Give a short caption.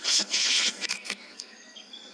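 Air rifle shots, each a sharp crack.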